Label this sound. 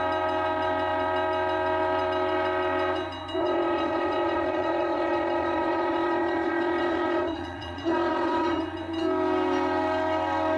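train horn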